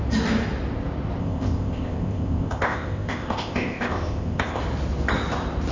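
Table tennis ball clicking off the paddles and the table in a rally: a hit or two early, a pause of about two seconds, then quick clicks about half a second apart from about two and a half seconds in.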